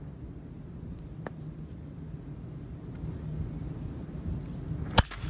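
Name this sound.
baseball bat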